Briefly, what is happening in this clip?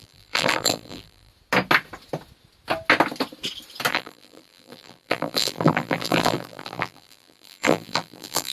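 Stones clinking and clattering against each other in short irregular bursts, separated by brief pauses, as rocks are handled and set down.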